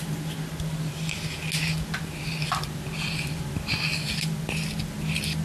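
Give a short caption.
Red plastic spatula scraping pressed glitter eyeshadow out of its compact in short scratchy strokes.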